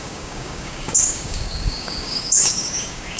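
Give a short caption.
Small birds chirping.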